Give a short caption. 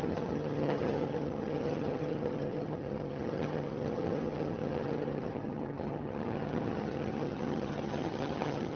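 A Victorian Railways T-class diesel-electric locomotive running under way, heard from alongside its cab.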